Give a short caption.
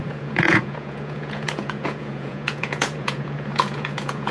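Small scissors snipping and clicking through a clear plastic blister pack.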